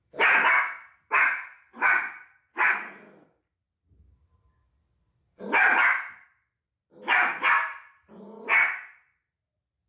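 Yorkshire terrier barking: four barks in quick succession, a pause of about two seconds, then three more.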